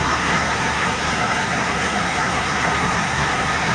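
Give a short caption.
Perkins 2306 six-cylinder diesel generator engine running steadily at constant governed speed under load, about 260 A per phase at 400 V and 50 Hz. The engine has been rebuilt after a water-mixing fault and holds a steady note.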